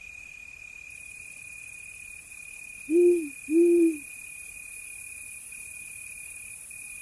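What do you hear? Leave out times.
Crickets chirping in one steady high trill with brief gaps.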